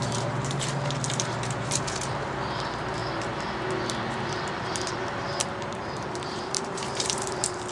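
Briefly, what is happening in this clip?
Painter's tape being picked at and peeled off a foam model airplane fuselage, with scattered short crackling clicks over a steady background hiss.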